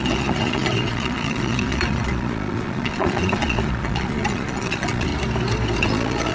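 Wire whisk beating instant coffee, sugar and hot water by hand on a ceramic plate: rapid clicking and scraping of the metal wires against the plate, with two sharper knocks about two and three seconds in. The mixture is still runny, at an early stage of being whipped into dalgona foam.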